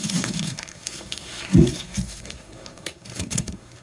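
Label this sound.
knife scraping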